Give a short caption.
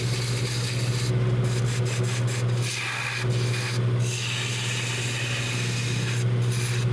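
Jet wood lathe running with a steady motor hum while a gouge cuts the spinning wooden blank: a rough, hissing scrape of shavings coming off that breaks off briefly many times and resumes.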